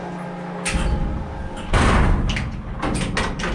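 Door of a tall metal ozone-sanitizing cabinet pushed shut: a click about half a second in, then a loud thud as it closes about halfway through, followed by a quick run of clicks as the handle is latched.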